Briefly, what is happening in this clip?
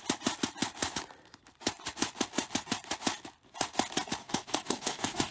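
Taped-together plastic containers of fine granular solid shaken hard, the grains rattling against the plastic in four bursts of rapid strokes with short pauses between. The shaking settles the grains so that the two columns level out to equilibrium.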